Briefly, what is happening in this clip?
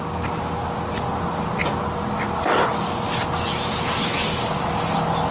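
Hands massaging a bare foot, giving soft skin-rubbing hiss and faint small ticks.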